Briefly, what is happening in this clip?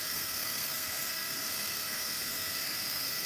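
Pressure cooker under pressure, venting steam through its weighted pressure valve.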